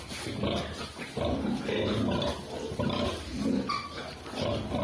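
Nursing sow grunting in a quick, regular rhythm, about two to three short grunts a second, while her litter of piglets suckles. A brief higher squeal about four seconds in.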